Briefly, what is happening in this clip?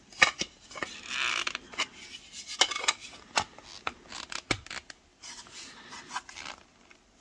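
Hard plastic clicking, knocking and scraping as a Juylux RGB light bar is worked into its plastic base stand, with many sharp clicks scattered through.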